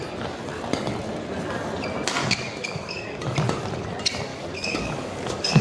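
Badminton shuttlecock struck back and forth by rackets in a fast doubles rally, with a sharp hit every second or so. Short high squeaks from players' shoes on the court are mixed in, over steady crowd noise in the hall.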